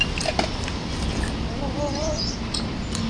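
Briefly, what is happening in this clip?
Two people eating stewed goose and vermicelli from ceramic bowls: slurping noodles and broth and chewing, with scattered short clicks of chopsticks against the bowls.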